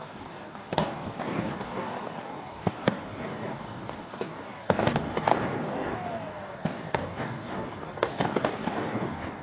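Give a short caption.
Aerial fireworks bursting.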